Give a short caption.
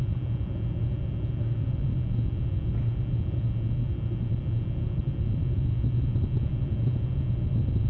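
Steady low rumble with no distinct events.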